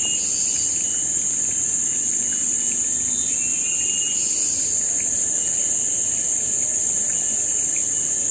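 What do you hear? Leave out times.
Steady high-pitched insect drone, with faint short chirps.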